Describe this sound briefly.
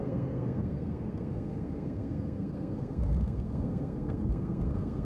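Airliner cabin noise during landing: a steady, loud low rumble of jet engines and airflow.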